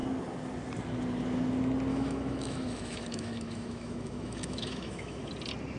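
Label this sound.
engine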